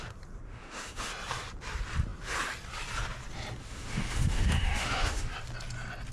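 A rock climber breathing hard in quick, noisy breaths while climbing, louder from about halfway through.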